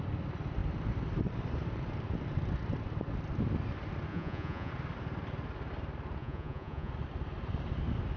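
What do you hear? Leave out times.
Wind buffeting the microphone over the steady rumble of street traffic.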